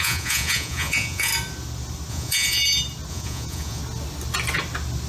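Metal hand tools and fittings clinking during work under a car: a quick run of light metallic clicks, then a louder ringing clink about two and a half seconds in, and a couple more clicks near the end.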